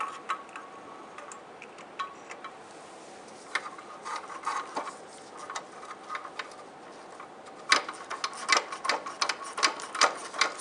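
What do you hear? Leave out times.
Hand ratchet on an extension clicking as it runs a nut up a catalytic converter flange stud.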